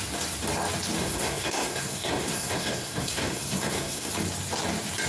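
Food sizzling in a pan on the stove while a spatula stirs it, with repeated short scrapes and taps against the pan.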